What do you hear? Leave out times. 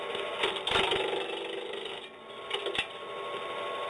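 Branch chipper running and chipping branches as they are fed in, a dense splintering, crackling chatter over the steady hum of the machine. The noise eases briefly several times between branches.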